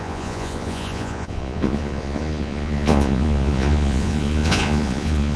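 A road vehicle's engine running on the street below, its low hum growing louder about two and a half seconds in. A few light metallic knocks of footsteps on aluminium scaffold stair treads come in over it.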